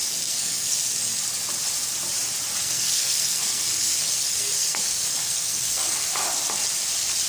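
Spice masala paste sizzling steadily as it fries in oil in a nonstick kadhai, stirred with a wooden spoon, with a few light clicks from the spoon. It is the bhuna stage, frying the masala until the oil comes up.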